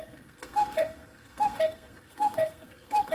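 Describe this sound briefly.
Cuckoo clock with a German Black Forest movement, its bellows and pipes sounding the cuckoo call, a higher note falling to a lower one.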